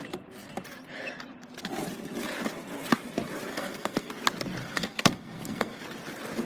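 Skateboard wheels rolling over rough concrete with a steady rumble, broken by a few sharp clacks of the board in the second half.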